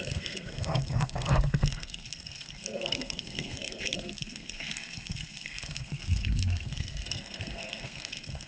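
Water sloshing and splashing, with a few sharp knocks between a half and one and a half seconds in.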